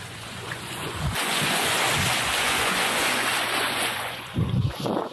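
Sea water rushing and splashing along a sailing yacht's hull as it moves through the water, swelling about one and a half seconds in. A few gusts of wind buffet the microphone near the end.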